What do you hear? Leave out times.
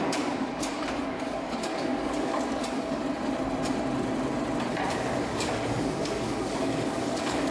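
SL-370 log debarker running under its electric motor, a steady mechanical hum and rumble as a log is fed through and its bark stripped.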